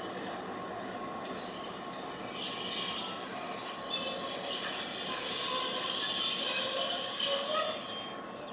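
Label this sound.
train wheels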